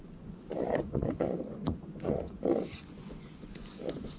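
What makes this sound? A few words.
kayak hull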